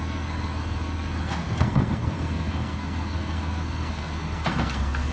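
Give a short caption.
Peterbilt 320 garbage truck's diesel engine idling steadily while the Heil Durapack 7000 automated side-loader arm grabs and dumps carts.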